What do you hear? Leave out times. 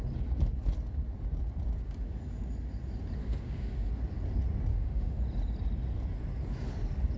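Steady low rumble of motor vehicles travelling on a highway: engine and road noise.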